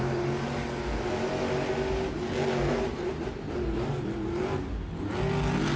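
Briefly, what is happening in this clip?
Monster truck's supercharged V8 engine revving hard over and over.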